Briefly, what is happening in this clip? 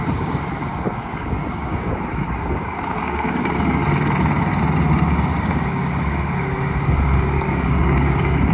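Bobcat T190 compact track loader's diesel engine running as the machine drives and turns.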